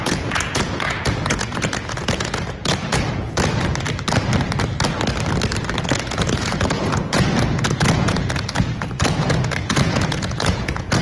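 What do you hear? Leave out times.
Dancers' shoes tapping and stamping on a wooden stage floor in a rapid, continuous run of taps and thuds.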